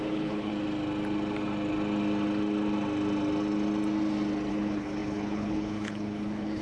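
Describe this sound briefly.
Gasoline walk-behind push lawn mower engine running at a steady speed, an even, unbroken drone.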